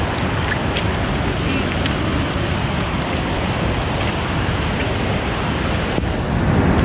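Steady rush of heavy rain, with scattered sharp taps of raindrops striking the camera.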